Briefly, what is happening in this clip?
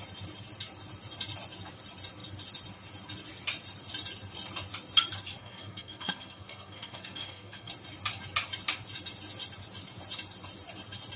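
Pork cheek frying in its own rendered fat in a lidded wok: a steady sizzle with scattered pops and spits of fat.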